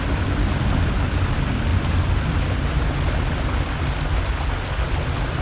Xiafu, Linkou Dist. - Water sound
Stream, birds
Sony PCM D50